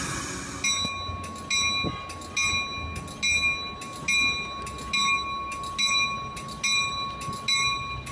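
Caltrain locomotive bell ringing steadily, a little faster than once a second, each stroke ringing on into the next. The ringing starts about a second in after a short hiss, over the low rumble of the train at the platform.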